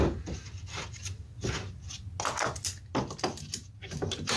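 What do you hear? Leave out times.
Workbench handling sounds: scattered clicks, taps and knocks of hand tools, bar clamps and a wooden block being picked up, set down and fitted against a wooden frame.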